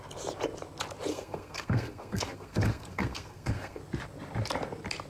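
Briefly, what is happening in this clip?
Two people chewing and biting a meal of chicken fry and rice, with many short crunches and wet mouth clicks.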